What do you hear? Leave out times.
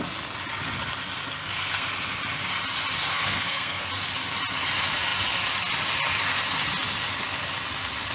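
Masala-coated colocasia (taro root) pieces sizzling in hot oil on a flat tawa. The sizzle swells as more pieces are dropped in.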